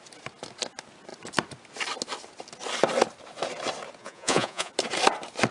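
Plastic DVD cases clicking and clacking against each other as a hand fingers along the row and tilts one case out of the shelf, in a quick irregular run of knocks.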